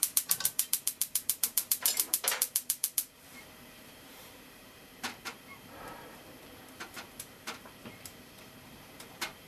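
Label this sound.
gas stove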